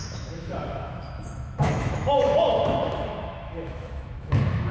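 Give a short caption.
A basketball bouncing repeatedly on a hardwood gym floor during play, with sneakers squeaking and players' voices calling out, all echoing in a large gym.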